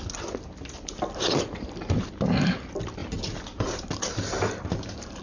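People eating chicken curry and rice by hand: wet chewing and smacking mouth clicks, with a few loud breaths.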